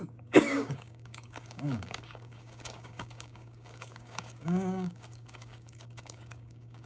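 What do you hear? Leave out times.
A person chewing crunchy flamin'-hot style corn puffs, with many small crunching clicks.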